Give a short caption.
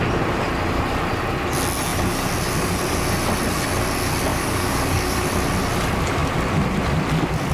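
A boat's engine running steadily under wind and water noise.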